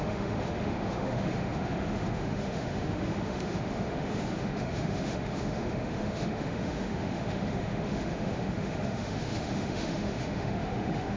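Steady hum inside the cabin of an E6 series Shinkansen standing still at the platform before departure, with a few faint ticks partway through.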